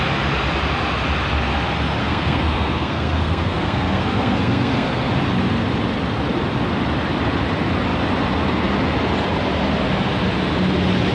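Steady rushing background noise with a low hum underneath, without a clear single source.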